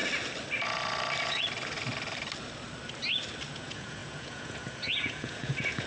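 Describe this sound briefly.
Dry leaves crackling and rustling as a puppy lying in a leaf pile is rubbed and rolls about.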